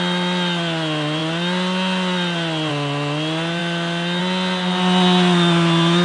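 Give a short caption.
Chainsaw slabbing mill cutting through a London plane log. Its two-stroke engine runs at high speed, the pitch wavering up and down as the cutting load changes.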